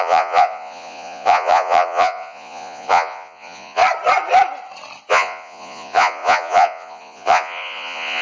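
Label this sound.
dog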